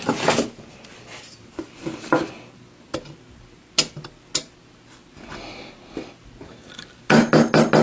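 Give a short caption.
Hand tools knocking and tapping on wood at a workbench while prying apart wooden handle pieces stuck together with too much crazy glue. Scattered single knocks.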